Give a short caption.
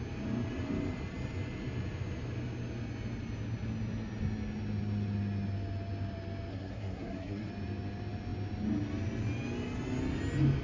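Mercedes M271 1.8-litre supercharged four-cylinder engine pulling the car up through the gears, a high supercharger whine rising with the revs and dropping at each gearchange.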